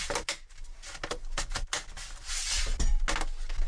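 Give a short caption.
Plastic snap clips of a Dell Latitude 3580 laptop's bottom cover clicking into place as the panel is pressed down along its edges: a long run of sharp clicks.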